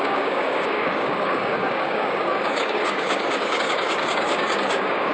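Steady background noise, with a quick run of even clicks, about five a second, for about two seconds past the middle.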